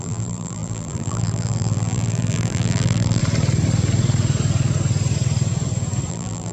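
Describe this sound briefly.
Outdoor background noise.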